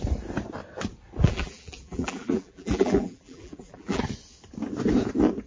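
Hands tugging and working at a BMW M6's shift-boot trim surround: uneven rubbing and creaking of leather and plastic with scattered light clicks, as the stubborn retaining clips hold the panel in place.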